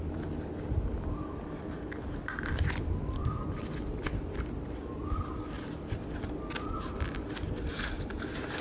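Paperboard pen box being handled and opened: card flaps sliding and scraping, with scattered small clicks and rustles, busiest near the end.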